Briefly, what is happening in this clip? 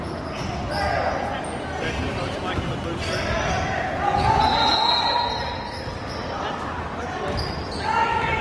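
Basketball game sounds in a large gym: the ball bouncing on the hardwood court, with short high sneaker squeaks a few times and players' voices calling out, all echoing in the hall.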